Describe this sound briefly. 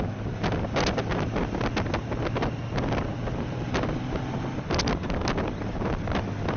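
Wind buffeting the microphone on a moving touring motorcycle, loud and gusty, over the steady drone of the engine and road noise.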